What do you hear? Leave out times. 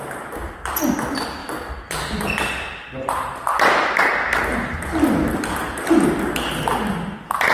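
Table tennis rallies: the celluloid-type plastic ball clicks off rubber-faced bats and bounces on the table in quick alternating strikes, in two long exchanges.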